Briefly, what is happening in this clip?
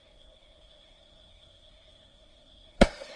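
Six shots from a Savage 93R17 .17 HMR bolt-action rifle, each a sharp crack with a brief echo.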